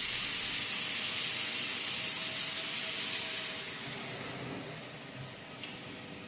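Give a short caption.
Workshop machinery running.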